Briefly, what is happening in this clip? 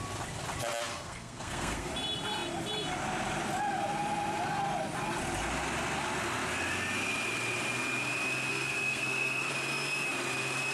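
Heavy diesel dump truck engine revving hard under load as one truck tries to pull another out of deep mud.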